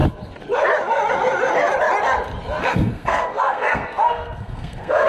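Several dogs barking and yelping over one another in bursts, with a couple of sharp knocks in between.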